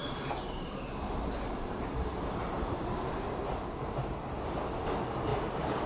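R68 subway train pulling out of the station and gathering speed past the platform: a steady rumble of motors and wheels on rail, growing slowly louder.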